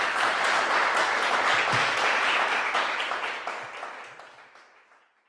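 Audience applauding: many people clapping at once, holding steady and then fading out over the last two seconds or so.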